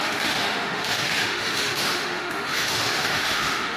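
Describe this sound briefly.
Many small balls rolling and swirling around the clear plastic funnel bowls of a plastic marble run and dropping through its tubes. The result is a continuous clatter of dense, overlapping clicks and taps.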